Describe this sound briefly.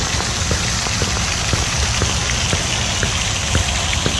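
Walking footsteps, heard as a scatter of light irregular ticks over a steady low rumble of the phone microphone being carried.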